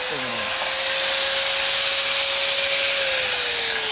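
Handheld electric angle grinder running against the edge of a 12-inch iron dosa tawa: a steady motor whine under a hissing grind. It is dressing the rough edge of the iron to a bright, clean finish, and the motor's pitch sags near the end.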